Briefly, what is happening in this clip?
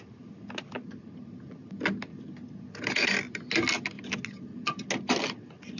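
Sharp clicks, taps and crinkles of a Mini-ITX motherboard and its anti-static bag being handled as the CPU socket is opened and an Intel processor is fitted.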